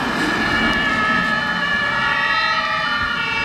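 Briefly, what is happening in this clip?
Several German emergency-vehicle two-tone sirens (Martinshorn) sounding at once, each alternating between a high and a low note, the different sirens overlapping out of step, with vehicle engines rumbling underneath.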